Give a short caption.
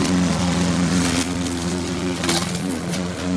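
Gas walk-behind mower engine on a homemade remote-controlled mower running steadily at a constant pitch.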